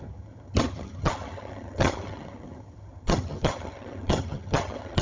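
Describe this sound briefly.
A Mad Ox Rampage in the Sky 200-gram firework cake firing its shots.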